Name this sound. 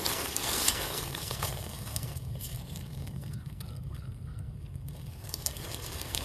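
footsteps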